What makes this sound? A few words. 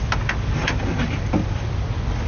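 hand handling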